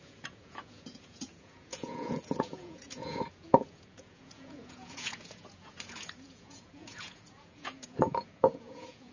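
Water poured and splashing over a stone grinding slab and stone roller as they are rinsed and wiped by hand, with a few sharp knocks, the loudest about three and a half seconds in and more near the end.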